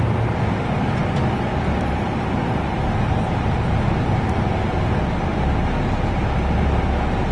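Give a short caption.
Inside the cabin of a 1992 Neoplan AN340/3 bus with a Detroit Diesel Series 60 engine.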